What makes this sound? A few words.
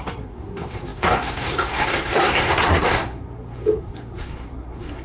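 kitchen utensils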